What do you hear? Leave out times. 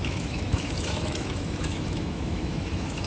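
Aquarium water running steadily from a siphon hose into a plastic bucket, with a few faint drips, as the tank is drained to lift out scrubbed-off algae.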